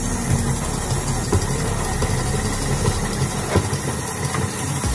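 KitchenAid stand mixer running with its dough hook kneading a stiff pandan bread dough in the steel bowl until it turns smooth and elastic. A steady motor hum with repeated low knocks.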